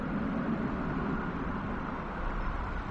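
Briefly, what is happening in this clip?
Jet engines of taxiing airliners, a steady even noise.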